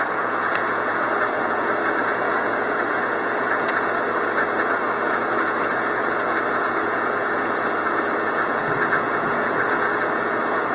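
Steady rain from a thunderstorm, an even hiss with a few faint ticks.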